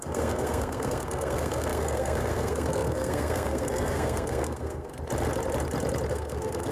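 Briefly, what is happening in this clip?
Bernina Q20 sit-down longarm quilting machine running steadily while free-motion quilting along the marked pattern.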